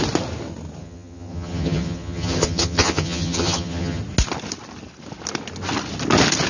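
Footsteps crunching and rustling through dry leaf litter among shrub branches, in uneven irregular steps with a short lull about a second in. A single sharp crack a little past halfway is the loudest sound.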